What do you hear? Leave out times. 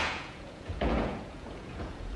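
Goods being rummaged and knocked against the inside of a 55-gallon plastic barrel: a series of about seven knocks and thuds with softer rustling between them.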